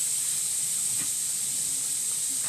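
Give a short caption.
Butter melting in a frying pan over medium heat, sizzling with a steady high hiss, and a few light clicks of a utensil stirring it.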